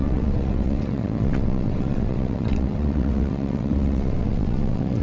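Fishing boat's engine running steadily at a constant pitch, with a couple of faint clicks.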